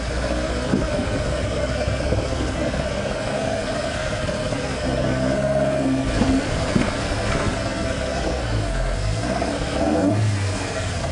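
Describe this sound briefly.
Toyota AE86's 4A-GE four-cylinder engine running.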